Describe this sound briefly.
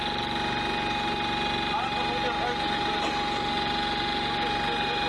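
Steady hum with a constant high whine from the machinery inside a self-propelled howitzer's turret.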